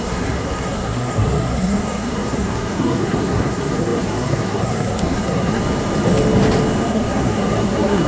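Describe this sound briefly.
New York City Subway train pulling out of a station, its traction motors whining and rising steadily in pitch as it accelerates, over a steady rumble of wheels on rail.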